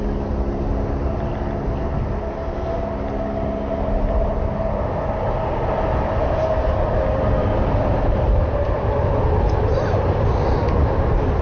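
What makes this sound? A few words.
engine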